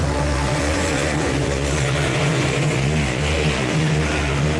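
Several racing ATV engines running together in a steady drone of overlapping engine notes.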